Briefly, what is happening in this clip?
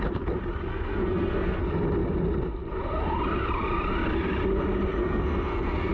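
Electric RC car driving over asphalt, heard from a camera mounted on it: a steady rumble of tyres and drivetrain.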